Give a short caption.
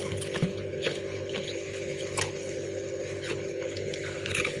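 Chewing and biting crispy refrozen freezer frost.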